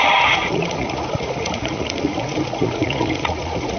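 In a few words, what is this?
scuba regulator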